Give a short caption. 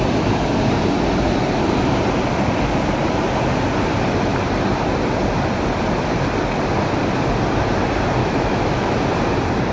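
Steady rushing of a swollen, fast-flowing muddy river, an even roar of water without a break.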